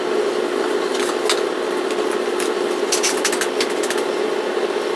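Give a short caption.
Spatula working a bowl of clear lip gloss base.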